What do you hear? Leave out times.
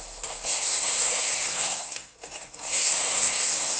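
Brother KH930 knitting machine's lace carriage pushed back and forth along the needle bed, a rushing mechanical clatter on each pass.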